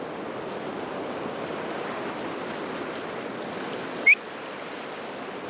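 Steady rush of surf washing over shoreline rocks, with one short, sharp high chirp about three quarters of the way through.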